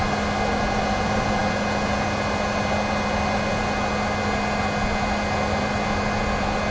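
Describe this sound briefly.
Electric heat gun running steadily, its fan blowing hot air, with an even low hum and a faint high whine.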